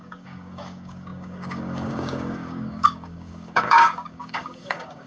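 Refrigerator compressor humming, a steady low hum of several even tones that comes on just after a click at the start. Light metal clicks and ticks from handling the relay and terminal wiring, with a louder clink about three and a half seconds in.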